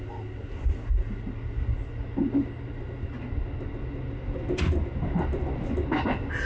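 Train running on the rails, heard from inside the train: a steady low rumble, with a pair of low thuds about half a second in and a sharp clack about four and a half seconds in as the wheels pass over rail joints.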